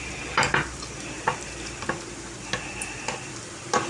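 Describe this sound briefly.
Chopped onions frying in a pan with a faint steady sizzle, while a metal spoon clicks and scrapes against the pan and the glass jar as paste is scooped out and dropped in.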